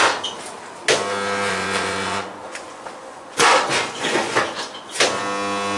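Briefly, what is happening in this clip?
Resistance spot welder making three welds.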